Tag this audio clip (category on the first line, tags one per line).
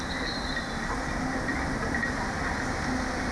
Soundscapes > Nature
phenological-recording
weather-data
sound-installation
nature
field-recording
data-to-sound
raspberry-pi
alice-holt-forest
Dendrophone
natural-soundscape
soundscape
modified-soundscape
artistic-intervention